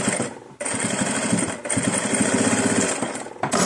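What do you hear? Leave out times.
Domestic sewing machine stitching in four short runs with brief pauses, sewing an optional line of flattening stitches on small doll clothes.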